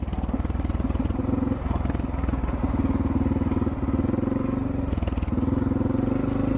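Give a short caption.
Dirt bike engine running under way, heard from the rider's helmet-mounted camera.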